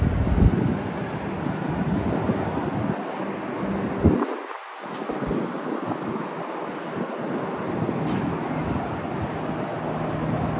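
Wind blowing across the microphone in gusts, with a low buffeting rumble that eases for a few seconds midway. There is one brief thump a little before four and a half seconds in.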